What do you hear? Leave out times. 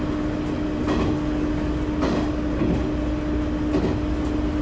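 Tosa Kuroshio Railway 9640-series diesel railcar running along the line: a steady hum over wheel-and-track rumble.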